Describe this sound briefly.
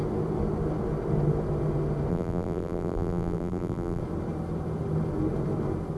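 A car's engine heard from inside the cabin while driving slowly in city traffic.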